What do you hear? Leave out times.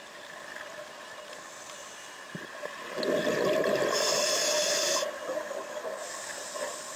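A scuba diver's regulator breathing underwater.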